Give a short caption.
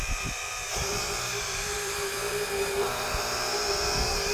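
The hydraulic pump of an Earth Digger 4200XL RC excavator whines steadily as the arm works. Irregular low knocks and rumbles come as the bucket digs into the soil.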